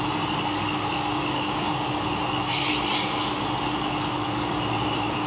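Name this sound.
background hum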